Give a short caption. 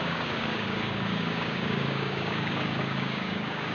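Steady splashing and rushing of shallow floodwater on a street as it is moved through.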